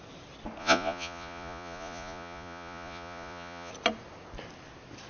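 Two sharp clicks, one about half a second in and one about four seconds in, with a few fainter ticks: small metal-on-wood taps as slotted flathead screws are set into countersunk holes in a hardwood strip.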